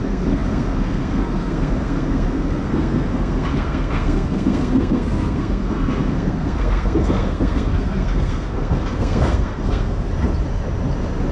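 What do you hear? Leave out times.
New York City subway car running at speed, heard from inside the car: a steady low rumble of wheels on rails and car body.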